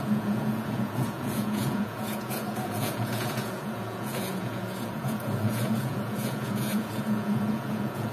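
Voron 3D printer running a print: its stepper motors hum in several low tones that shift as the toolhead moves, with short ticks scattered through.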